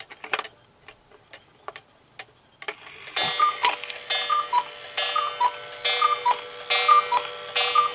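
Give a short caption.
German 30-hour cuckoo clock ticking, its bellows sounding the two-note cuckoo call: one call early on.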